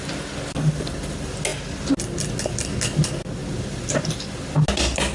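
Light handling noises of hands and a small plastic toiletry bottle: scattered small clicks and taps, with a quick run of louder ones near the end.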